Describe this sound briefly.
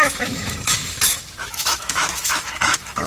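A dog whining in short bouts that rise and fall in pitch, between sniffing and rustling, while it paws at the fence, worked up over a cat hiding beyond it.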